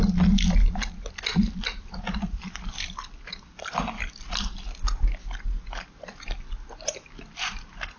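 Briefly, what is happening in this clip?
Close-miked chewing of tteokbokki, chewy rice cakes in sticky red sauce: a steady run of wet mouth clicks and smacks.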